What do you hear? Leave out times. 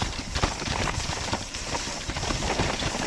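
Esla T7 kicksled's narrow snow runners scraping steadily over icy, hard-packed snow while a dog pulls the sled at a run.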